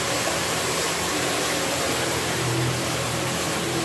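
Loud, steady rush of wind and splashing water as the solar electric outrigger boat runs at full throttle, with a steady low hum beneath it.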